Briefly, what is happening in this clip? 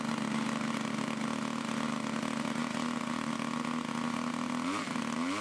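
DLA 56 single-cylinder two-stroke gasoline model-aircraft engine running on a test stand. It idles, is blipped up several times.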